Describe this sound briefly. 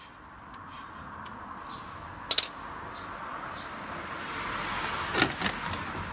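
A vehicle passing by.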